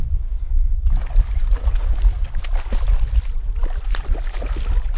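A hooked bass thrashing and splashing at the surface beside a kayak as it is played in, with irregular splashes starting about a second in over a steady low rumble.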